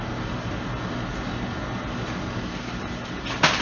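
Cooling fans of a running Athlon 64 X2 desktop computer with a steady hum, spinning even though the BIOS reports a CPU fan failure or low fan speed. A brief noise sounds near the end.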